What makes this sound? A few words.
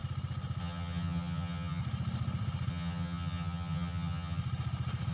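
motorcycle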